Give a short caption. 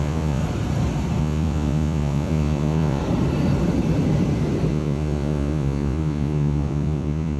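Blue Angels F/A-18 Super Hornet twin turbofan jet engines running at taxi power, a steady low rumble.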